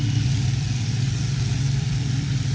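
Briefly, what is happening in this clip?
White 195 tractor's diesel engine running steadily as it pulls a Gehl 1260 forage harvester chopping corn silage.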